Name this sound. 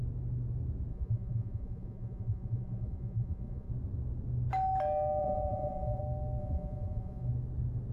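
doorbell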